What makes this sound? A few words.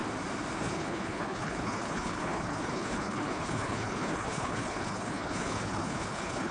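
background noise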